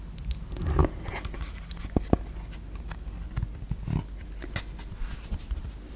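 Small cardboard board book handled close to the microphone: it is closed and held by its cover, giving a scattering of soft clicks, taps and light scrapes of fingers on the card.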